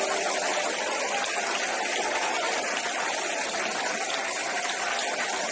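A steady, loud rushing noise with no clear rhythm or pitch.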